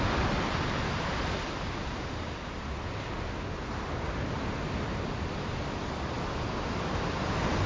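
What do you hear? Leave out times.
Sea waves breaking and washing on the shore in a steady surf.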